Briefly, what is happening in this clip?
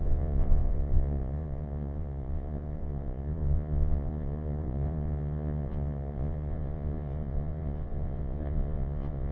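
Steady road and engine noise inside a moving 2020 Toyota Corolla, recorded by the dashcam's built-in microphone, with tyres running on wet, slushy pavement.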